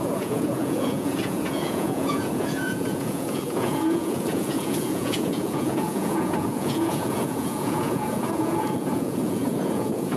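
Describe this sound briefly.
Railway carriage running along the track: a steady rumble of wheels on rail with scattered clicks and knocks.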